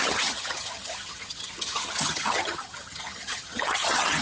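Irregular splashing and sloshing of shallow muddy water, from people wading and digging by hand for mangrove clams in a swamp.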